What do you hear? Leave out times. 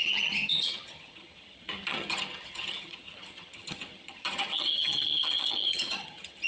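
Small caged finches (European goldfinches, a linnet and a canary) twittering in several short trilled phrases.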